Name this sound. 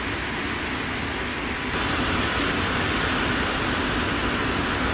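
aircraft engine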